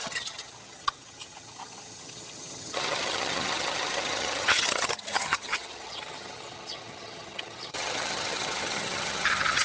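Plastic toys cracking and snapping as they are crushed under a slowly rolling car tyre, in bursts near the start, about halfway through, and again near the end. The car's idling engine hums steadily underneath.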